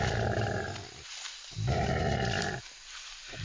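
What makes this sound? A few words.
tiger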